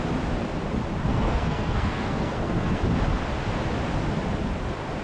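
Sea swell washing against a rocky shore, with wind blowing on the microphone: a steady rush of noise with a few heavier surges.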